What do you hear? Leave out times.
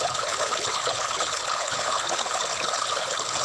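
Shallow stream running over rocks, a steady babbling rush of water.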